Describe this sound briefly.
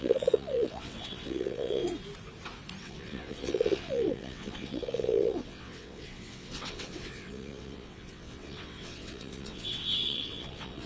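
Domestic high-flying pigeons cooing.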